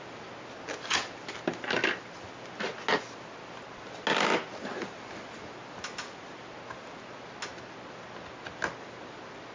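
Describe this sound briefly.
Irregular small clicks and crackles of plastic and softened adhesive giving way as fingers pry a glued laptop display panel apart along its edge.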